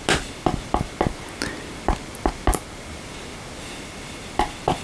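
Painting knife dabbing oil paint onto a stretched canvas: a string of sharp taps, about eight in the first three seconds, a pause, then two more near the end.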